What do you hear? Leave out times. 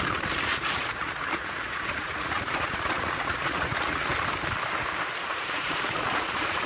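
Speedboat with an outboard motor running at speed: a steady rushing of wind on the microphone and water along the hull, with no distinct engine note standing out.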